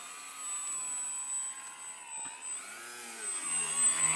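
Electric motor and propeller of a foam RC Nutball plane whining in flight. The pitch bends up and down as the throttle and distance change, and it is loudest near the end as the plane passes close by.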